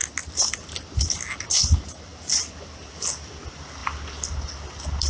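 Footsteps crunching through dry leaf litter, dense at first and then thinning to a few scattered rustles and clicks.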